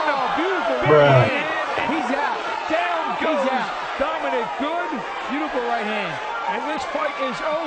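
Ringside crowd shouting and yelling over a boxing knockout, many voices overlapping, loudest about a second in.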